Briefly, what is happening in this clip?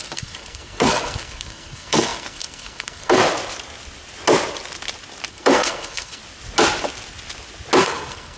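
Kukri chopping into a thick wooden branch.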